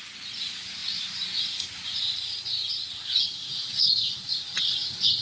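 Birds chirping continuously in the background, with a few faint short taps.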